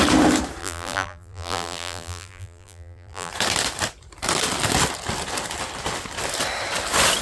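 Plastic packaging crinkling and fabric rustling in irregular bursts as items are pulled out of a shipping box and unwrapped by hand.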